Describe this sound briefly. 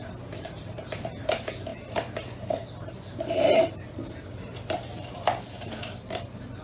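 Small clicks, taps and scrapes of a stirring stick against a plastic cup as leftover paint is scraped out.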